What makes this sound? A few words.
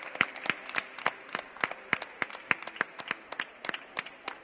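applause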